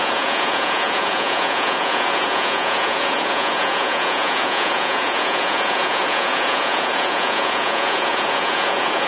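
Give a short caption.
Steady rushing noise of a car driving at speed, tyre and wind noise, hissy and even, with no clear engine note standing out.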